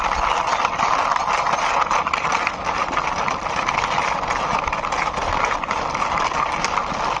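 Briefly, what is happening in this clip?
Plastic wheels of a toy cement mixer truck rolling over a rough concrete wall top as it is pushed by hand: a steady gritty rolling noise with many small clicks and rattles.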